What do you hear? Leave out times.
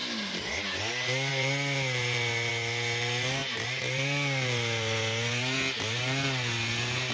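Stihl 051 two-stroke chainsaw running at full throttle while ripping a log lengthwise, its engine pitch swinging up and down as the chain loads and frees in the cut.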